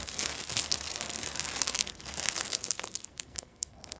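Clear plastic wrapping crinkling and crackling as it is handled and pulled off a case, dense for about three seconds, then a few separate crackles near the end.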